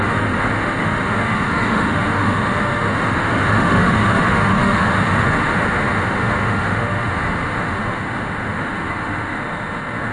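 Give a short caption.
Honda CBR250R motorcycle riding at road speed.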